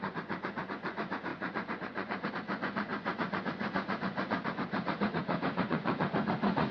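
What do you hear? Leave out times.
Exhaust beats of an NSWGR 38 class 4-6-2 steam locomotive working a train up a grade.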